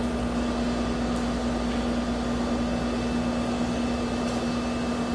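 Steady room hum: an even hiss with a constant low droning tone and fainter higher steady tones, with nothing else standing out.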